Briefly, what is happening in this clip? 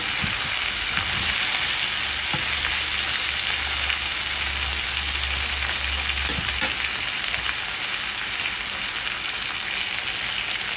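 Bele fish and lemongrass sizzling in a stainless steel pan while a slotted spatula stirs and breaks up the fish, with a few sharp clicks of the spatula against the pan. The liquid is drying off so the fish can be crumbled into a dry bhuna.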